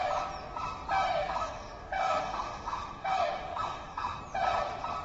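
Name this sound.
flamingo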